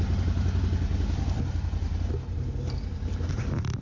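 Can-Am Defender XMR side-by-side's HD10 V-twin engine idling, a steady low rumble.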